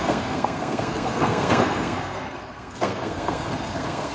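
Corrugated steel roll-up door rattling and clattering as it is hauled open by its hand rope, the slats coiling up overhead. A few sharper clacks come about one and a half and two and a half seconds in, and the rattle tapers off toward the end.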